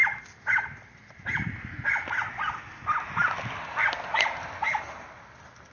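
A dog barking over and over, about two short barks a second, stopping about five seconds in.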